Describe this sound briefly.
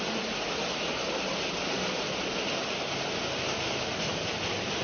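Heavy tropical rain falling steadily on a shop awning and the street, a dense, even hiss.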